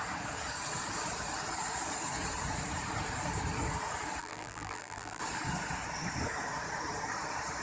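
Waterfall in full flow, a steady rush of falling water, with louder low rumbles about three and a half seconds in and again near six and a half seconds.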